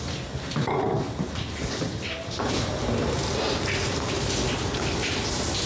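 Bathroom sink tap running, a steady hiss that starts about two and a half seconds in, with small clinks of things on the counter and one sharp knock about half a second in.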